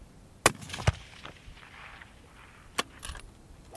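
Fullbore target rifles firing on a 600-yard range: a loud, sharp shot about two-thirds of a second in and a second strong report half a second later, then fainter, more distant shots near three and four seconds.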